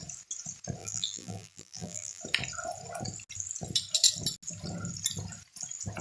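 Thick red sauce being stirred with a wooden spoon in a metal pot as it cooks: a run of short, irregular wet squelches and clicks.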